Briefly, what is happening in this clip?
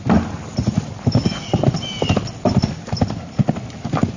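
Hoofbeats of a bay quarter horse mare cantering around a dirt round pen, a steady run of dull thuds from her hooves on the soft footing.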